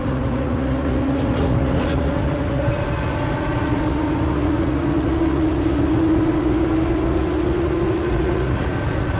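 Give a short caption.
Inside a Saab 9-5 Aero at high motorway speed.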